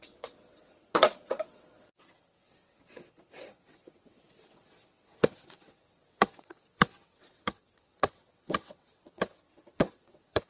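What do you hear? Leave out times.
Wood being sawn by hand in three bursts of quick back-and-forth strokes.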